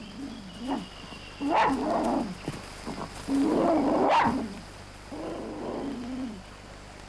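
Dingoes fighting, snarling in five short bursts; the loudest, sharpest burst comes about four and a half seconds in.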